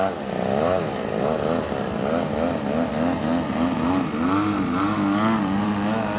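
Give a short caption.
Engine of a large radio-controlled aerobatic airplane, revving and easing off through continuous manoeuvres, its pitch swooping up and down again and again as it passes and turns.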